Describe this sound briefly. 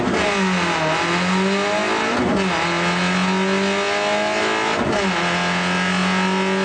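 Fiat Seicento kit car's four-cylinder engine, heard from inside the cabin, driven hard through the gears.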